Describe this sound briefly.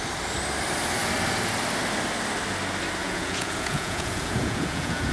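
British Rail Class 150 Sprinter diesel multiple unit pulling away from a station.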